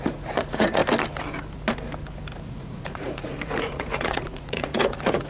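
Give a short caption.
Heavy raindrops striking a hard surface close to the microphone.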